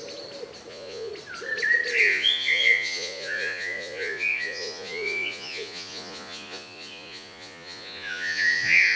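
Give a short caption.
Several birds singing at dusk, phrases of varied whistles and chirps starting and stopping throughout.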